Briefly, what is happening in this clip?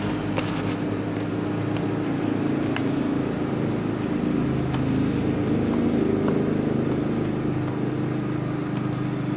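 Steady machine hum with a constant low tone, and scattered sharp clicks from computer keyboard typing.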